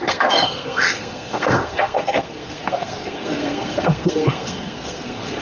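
Scattered knocks and clicks from a seated leg press machine as the feet are set on its metal footplate and the press begins, with faint voices underneath.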